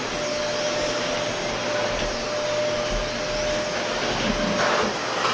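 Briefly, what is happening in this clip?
Canister vacuum cleaner running steadily as its nozzle is worked over the floor.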